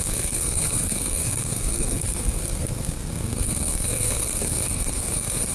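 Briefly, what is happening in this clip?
Steady hiss of wind and blowing snow at snow level, with snow grains pattering against the camera and wind fluttering on the microphone.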